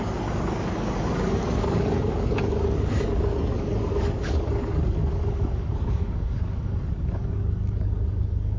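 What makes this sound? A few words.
truck engine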